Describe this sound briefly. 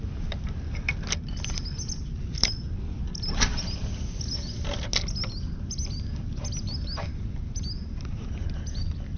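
Stand-up paddle strokes in calm water, with scattered knocks of the paddle against the board, over a low steady rumble.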